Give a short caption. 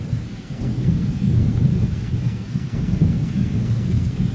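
Thunderstorm.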